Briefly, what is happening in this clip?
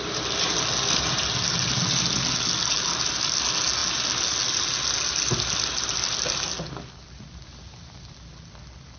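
Bathroom sink tap running onto a soapy foam sponge as it is squeezed and rinsed in the basin.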